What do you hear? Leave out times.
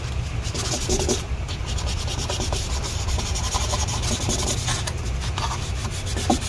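Paper towel wet with rubbing alcohol being rubbed back and forth over the metal battery bay of a MacBook Pro, scrubbing off old battery adhesive residue. A faint, steady scratchy rubbing with small irregular ticks.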